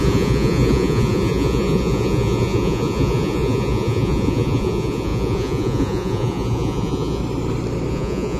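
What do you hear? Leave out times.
Kubota MU5502 tractor's four-cylinder diesel engine running steadily under load while its rotavator churns through flooded paddy mud.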